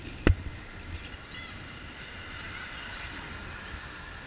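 Street traffic and road noise from a moving bicycle: a steady rush, with one sharp knock about half a second in.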